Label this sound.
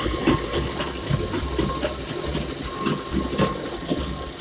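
sewing machine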